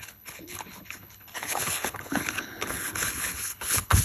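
Sheets of paper rustling and sliding as they are handled, with small crinkles and clicks. Near the end a soft thump as hands press the papers flat on the cutting mat.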